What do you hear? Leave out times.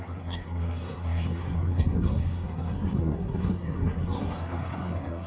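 Large Sunward crawler excavator's diesel engine running with a steady low hum under load.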